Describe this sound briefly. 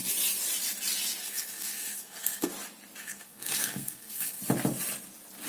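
Hands rubbing a coarse salt and spice mix into a whole raw mackerel over a stainless steel pot: irregular gritty scraping, with a few light knocks against the pot.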